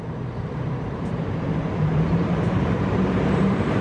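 A vehicle engine running with a low hum, growing steadily louder.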